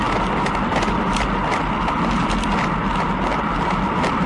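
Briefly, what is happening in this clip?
Steady, loud wind rush on the microphone of a camera carried by a moving racer, with frequent small clicks and knocks throughout.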